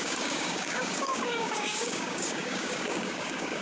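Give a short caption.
Background hubbub of indistinct voices over a steady outdoor noise bed.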